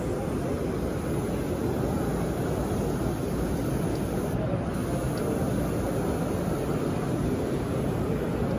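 Steady, even background din of a busy exhibition hall: a low rumble and hiss with no distinct voices or events.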